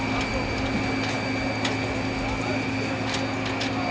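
Steady hum of a parked airliner with a high whine held on one pitch, and a few sharp clicks now and then.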